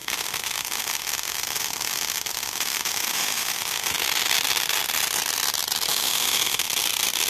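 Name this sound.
firework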